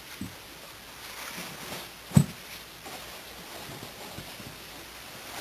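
Heavy canvas being folded and pulled around a loaf of wet clay on a canvas-covered wedging table: soft handling and rustling, with a few small knocks and one sharp thump about two and a half seconds in.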